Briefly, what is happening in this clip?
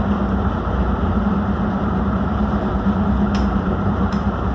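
Motor yacht's inboard engines running at low manoeuvring speed, heard inside the helm cabin as a steady drone with a hum just under 200 Hz. A few faint ticks sound over it.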